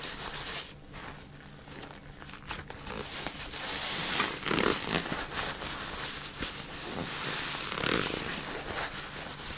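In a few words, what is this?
sponge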